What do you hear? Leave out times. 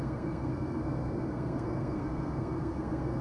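Boeing 737 MAX cabin noise in flight, heard beside the wing: a loud, steady rush of its CFM LEAP-1B engine and airflow, heaviest in the low range.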